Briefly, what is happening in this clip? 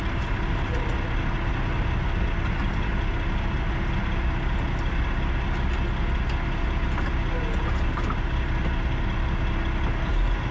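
Steady road and engine noise of a vehicle driving on a highway.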